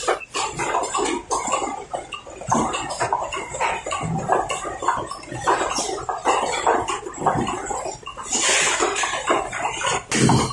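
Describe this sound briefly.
Paper cup forming and packing machines running: irregular mechanical clatter, clicks and knocks.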